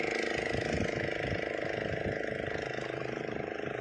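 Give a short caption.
An engine running steadily: a drone made of several fixed tones that grows slightly quieter as it goes on.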